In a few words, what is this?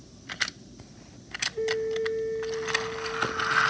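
toy train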